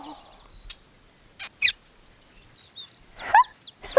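Birds chirping: scattered high twitters, with a quick run of short repeated chirps about two seconds in and a few louder, sharper calls just before that and again near the end.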